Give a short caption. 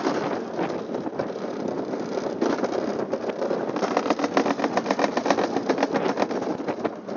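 Summer toboggan sled running down a stainless-steel trough track: a continuous rolling rumble with a fine rattle, swelling and easing as the sled takes the bends.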